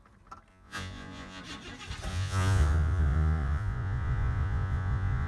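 Starter cranking a cold pickup engine for about a second and a half; the engine catches about two and a half seconds in and settles into a steady idle.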